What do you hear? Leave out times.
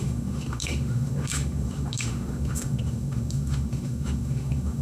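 A person chewing a mouthful of brisket hash, with faint scattered mouth clicks and smacks. A steady low hum sits underneath.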